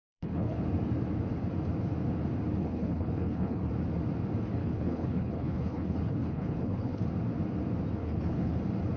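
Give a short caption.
Steady noise inside a jet aircraft at cruising altitude: airflow and engine drone, heaviest in the low end.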